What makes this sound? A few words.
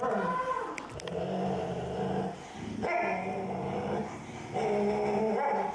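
dog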